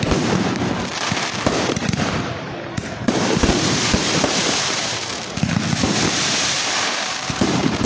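Fireworks display: aerial shells bursting overhead in a rapid, irregular series of sharp bangs, with a thicker hissing stretch of sound around the middle.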